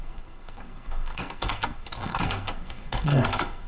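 Computer keyboard keys clicking in a scattered run of light keystrokes.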